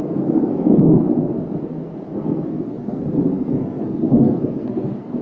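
Benton Falls waterfall rushing: a steady, deep wash of water pouring down a tiered rock face, swelling louder about half a second in and again near the end.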